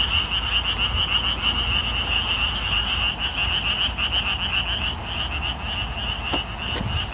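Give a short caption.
A chorus of many frogs calling at once.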